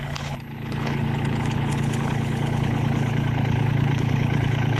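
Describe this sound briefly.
Komatsu PC35MR-2 mini excavator's three-cylinder diesel engine idling steadily.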